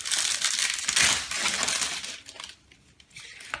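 Plastic packaging crinkling and paintbrushes clattering as a brush is picked out of a pack, with one sharp clack about a second in. It goes quiet after a couple of seconds, then a few light clicks follow near the end.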